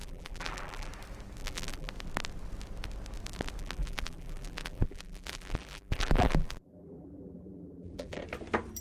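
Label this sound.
crackle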